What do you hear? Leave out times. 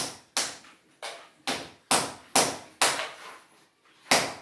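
Hand hammer striking repeatedly at the base of an aluminium door frame being knocked out.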